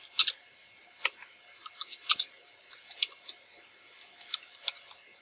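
Computer keyboard being typed on: irregular, fairly faint key clicks, a few a second, as a command is entered.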